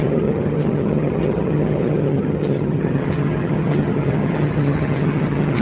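LMS Royal Scot class steam locomotive 46115 Scots Guardsman hauling its train across an iron girder bridge: a steady low rumble with faint, regular ticks about every 0.6 seconds.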